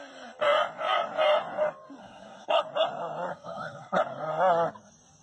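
A dog barking in short, loud bursts, about eight barks in uneven groups, one drawn-out and wavering in pitch about four seconds in.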